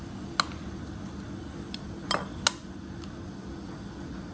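Kitchenware clinking against glass mixing bowls: one short clink about half a second in and two close together about two and a half seconds in, over a steady low hum.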